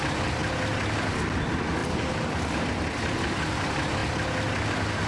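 Heavy diesel vehicle engine running steadily, a low hum over a constant bed of noise.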